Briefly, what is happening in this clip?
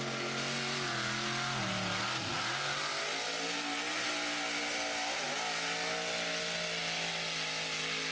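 Lifted mega truck engines revving hard under load as the trucks drive through a dirt hill-and-hole course, the pitch rising and falling with the throttle.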